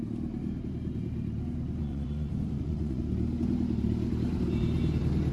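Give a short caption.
Suzuki Hayabusa's inline-four engine, fitted with an SC Project aftermarket exhaust, idling and running at low revs as the bike is ridden slowly. A steady low rumble that grows gradually louder.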